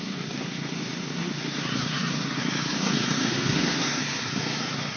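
A motor running steadily with a low hum, under a rushing noise that swells through the middle and fades near the end.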